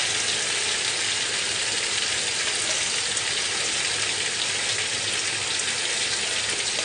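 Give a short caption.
Pot of water at a rolling boil, a steady bubbling hiss as soaked rice is tipped into it, with a few faint clicks of the spatula against the steel bowl.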